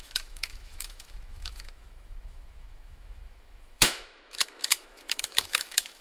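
A single shotgun shot about four seconds in, fired at a ruffed grouse, with a short ringing tail. Before it a steady low wind rumble on the microphone and the crackle of steps through twigs and dry leaves; after it, more scattered twig crackles.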